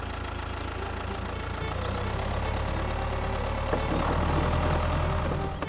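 Tractor engine running steadily, a little louder for a few seconds in the middle; a short burst of hiss about a second before the end.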